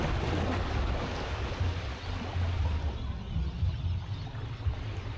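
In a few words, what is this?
ocean waves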